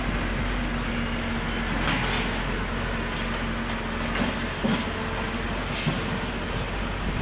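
H940C backhoe loader's diesel engine running steadily as its front bucket scrapes and pushes demolition rubble, with a few sharp knocks and scrapes of debris over the engine.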